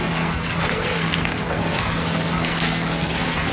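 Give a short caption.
Shallow water sloshing and splashing as a person wades ashore carrying a wet cast net, with wind noise and a steady low hum underneath.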